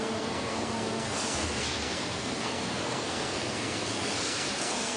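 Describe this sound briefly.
Steady car-factory machinery noise.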